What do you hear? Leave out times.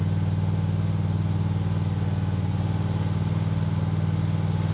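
Toro lawn mower's small engine running steadily at a constant speed.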